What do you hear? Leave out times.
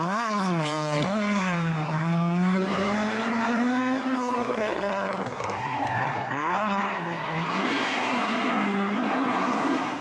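Ford Escort Mk1 historic rally car's four-cylinder engine revving hard through the bends, its pitch rising and falling again and again with gear changes and lifts off the throttle, with tyres squealing at times.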